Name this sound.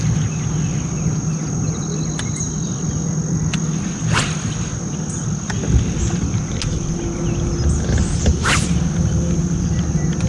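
trolling motor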